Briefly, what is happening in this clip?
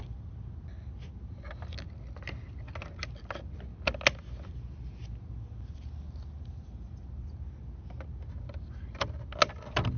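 Large plastic Lightning McQueen toy car being handled.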